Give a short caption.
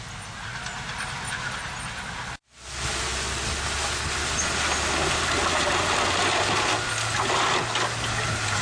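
Diesel engine of a construction machine running steadily.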